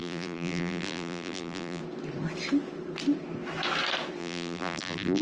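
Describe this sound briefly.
Playing cards and dice handled on a wooden table, over a steady low hum: scattered light clicks.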